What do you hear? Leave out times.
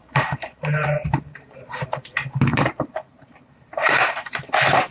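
Hands handling and opening a small cardboard hockey-card box and its paper-wrapped contents.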